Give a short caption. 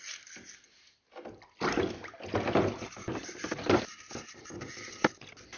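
A metal scraping tool scrubbing stripped paint off a Brembo six-pot brake caliper under water, in quick back-and-forth strokes with a few short pauses.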